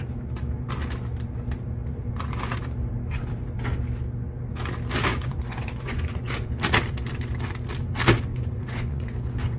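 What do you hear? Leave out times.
Knife chopping and knocking against a cutting board while a fish is butchered.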